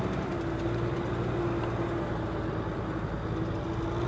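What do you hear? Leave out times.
Kubota M6040SU tractor's diesel engine running steadily under load as it tows a loaded trailer through deep water.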